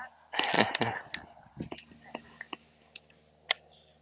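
A person's short vocal sound about half a second in, voiced and wordless, followed by faint, scattered clicks and ticks.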